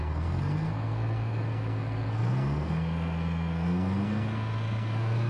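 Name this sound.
diesel engine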